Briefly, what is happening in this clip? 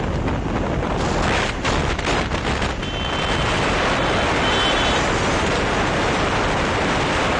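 Heavy wind rushing over the microphone on a moving motorcycle, with the motorcycle's running and road noise underneath.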